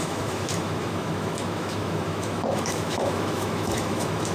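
Light clicks of small plastic spacers and nuts being handled and fitted onto a multicopter frame plate, with two sharper clicks a little under two and a half seconds in and about half a second later, over a faint steady hum.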